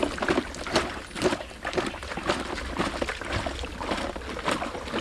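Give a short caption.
About 16 litres of water sloshing in a sprayer tank as it is shaken to mix in the wood vinegar, with irregular splashes and knocks.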